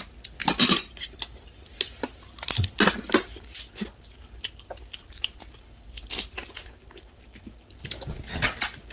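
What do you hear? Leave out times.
Red snow crab shells and legs being cracked and picked apart by hand at the table, with irregular sharp cracks and clicks and a few louder crunches.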